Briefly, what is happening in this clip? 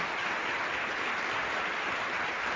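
Television studio audience applauding, a steady, even clapping that holds at full strength.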